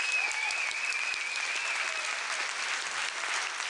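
Large audience applauding with dense, steady clapping after a stage performance. A high held tone sounds over the clapping for the first couple of seconds.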